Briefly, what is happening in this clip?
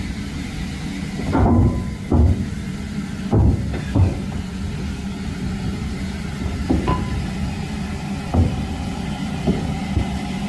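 Steam hissing steadily from Lancashire & Yorkshire Railway 0-6-0 locomotive No. 957 as it is turned on a turntable.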